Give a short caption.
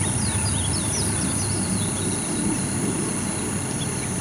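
Small birds chirping in short, high calls, scattered through a steady outdoor hiss with a low rumble and a faint steady high whine.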